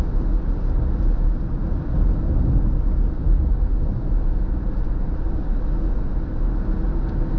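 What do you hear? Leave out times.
Steady road noise inside a moving car's cabin: a low rumble from the tyres and engine on wet pavement, with no sudden events.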